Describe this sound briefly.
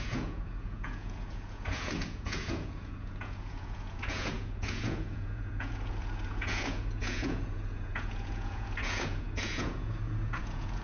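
Automatic vertical pouch packing machine running, clacking sharply in a repeating cycle.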